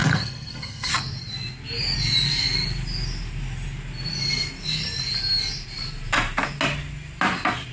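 Paper and a desktop wire binding punch being handled: a few light knocks and rustles as punched calendar pages are lifted off the machine, then a quick run of sharp taps near the end as a fresh stack of sheets is set down and evened on it.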